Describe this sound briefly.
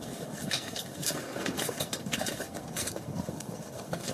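Steel pot-support rods being fitted across the top of a stainless-steel Firebox stove, a run of light metallic clicks and clinks as they slide into place, with the wood fire crackling in the stove.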